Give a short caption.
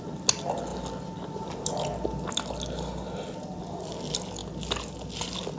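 Close-miked eating sounds: mouth smacks, wet chewing and biting of rice and chicken curry eaten by hand, as short sharp clicks scattered throughout over a steady low hum.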